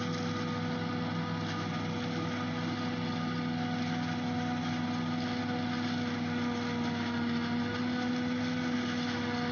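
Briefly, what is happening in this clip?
Claas Jaguar 870 forage harvester working under load as it chops standing maize. Its engine and cutting drum make a loud, steady drone with a few held tones, with no change in pace.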